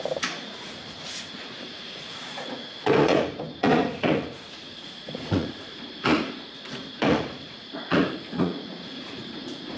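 A string of irregular knocks and clunks, about eight over several seconds, the loudest about two and a half seconds in, from hands working on the car's sheet-metal front fender. A faint steady high tone runs underneath.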